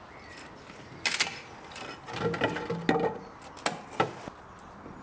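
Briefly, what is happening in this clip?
Wooden mallet striking the back of a froe to split coppiced sweet chestnut: sharp knocks at irregular intervals, some in quick runs. Between the blows there is crackling as the froe is levered and the wood splits along the grain.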